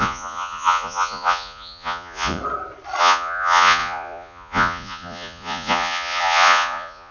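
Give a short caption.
Coconut husk being torn off on a pointed husking stake: a run of irregular ripping and crunching sounds as the fibrous husk is pried away, some sharper cracks among them.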